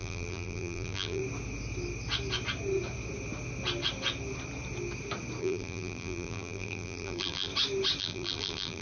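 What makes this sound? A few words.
bulbul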